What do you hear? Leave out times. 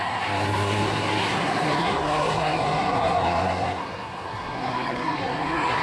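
Track cars' engines revving hard as they climb past one after another, the engine notes rising in pitch, dropping back at each gear change and rising again.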